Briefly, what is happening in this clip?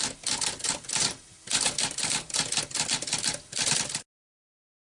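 Typewriter typing.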